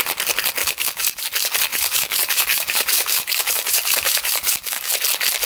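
Ice cubes rattling hard inside a stainless-steel cocktail shaker as a margarita is shaken, a fast even rattle of about seven hits a second kept up without a break.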